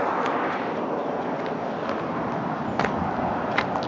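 Steady traffic noise from a busy road, with two short sharp clicks near the end.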